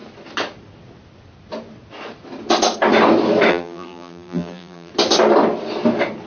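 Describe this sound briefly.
Metal clanking and clattering against metal, with a single click early on.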